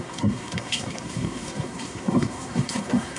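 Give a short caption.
A hand mixing flour into wet cookie batter in a glass bowl: scattered soft clicks and wet squelches.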